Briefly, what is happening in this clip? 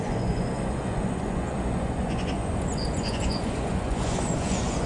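Outdoor railway-platform ambience: a steady low rumble with short, high bird chirps now and then.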